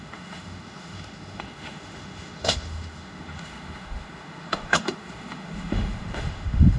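Light clinks and taps of metal communion vessels, a chalice and its plates, being handled on the altar while they are cleared and purified after communion, with sharp clinks about two and a half and four and a half seconds in. A low rumble swells near the end and is the loudest sound.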